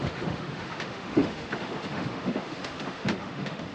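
Sailing catamaran underway heard from inside the cabin: a steady rush of water along the hull with irregular knocks and thumps, a few louder ones about a second and a half and two and a half seconds in.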